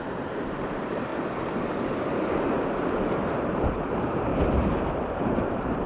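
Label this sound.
river rapids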